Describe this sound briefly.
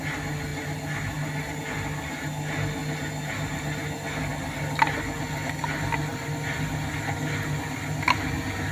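Hotpoint Ariston front-loading washing machine on its spin cycle, the drum spinning fast with a steady motor hum. A few short knocks come through.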